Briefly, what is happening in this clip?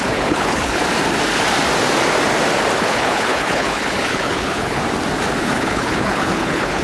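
Small waves washing onto a sandy beach.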